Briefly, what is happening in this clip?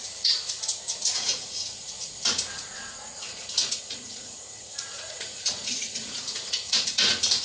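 Metal spatula clinking and scraping irregularly against a steel wok as deep-fried wontons are stirred and lifted out of hot oil, over a soft sizzle of frying.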